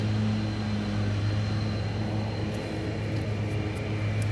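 A steady, low engine drone holding one pitch.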